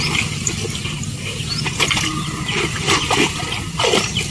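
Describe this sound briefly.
Water trickling and splashing as a fish-trap net is pulled up by hand out of shallow muddy canal water, with many short scattered splashes and drips.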